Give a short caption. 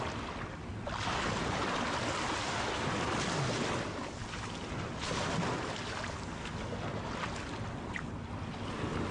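Small waves breaking and washing over sand and pebbles right at the shoreline.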